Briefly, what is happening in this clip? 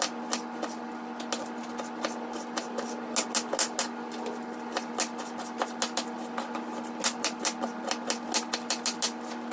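Kitchen knife chopping onion and green bell pepper on a plastic cutting board: quick, irregular taps in runs, over a steady hum.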